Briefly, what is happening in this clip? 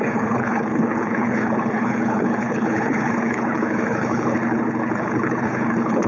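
Motorboat engine running steadily at low speed, with a few sharp knocks.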